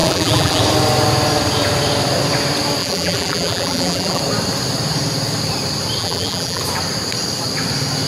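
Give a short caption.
A steady insect chorus, several high-pitched even tones held throughout.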